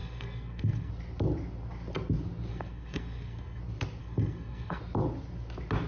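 Plastic rolling pin rolling out fondant on a plastic board, with about nine light, irregular knocks and clacks as the pin and hands come down on the board.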